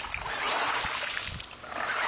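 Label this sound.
RC truck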